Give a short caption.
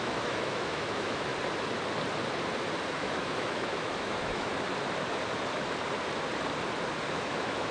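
Waterfall water pouring and rushing steadily, a dense, unbroken sound of falling water.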